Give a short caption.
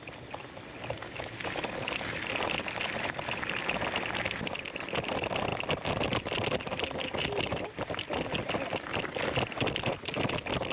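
Riding an electric bike over a bumpy dirt trail: steady wind noise on the microphone, mixed with the crunch of tyres and a constant run of small knocks and rattles from the bumps.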